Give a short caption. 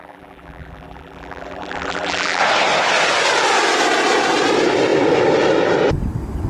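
Rolls-Royce Turbomeca Adour turbofan of the nEUROn unmanned combat aircraft demonstrator as it lifts off and climbs past.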